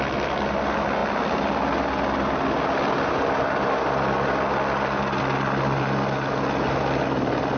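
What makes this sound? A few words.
helicopter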